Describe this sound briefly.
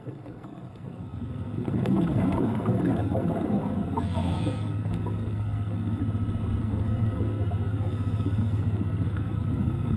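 Underwater scuba breathing through a regulator: a short hiss of inhaling and bubbling rushes of exhaled air.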